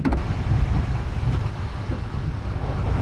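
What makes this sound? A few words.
truck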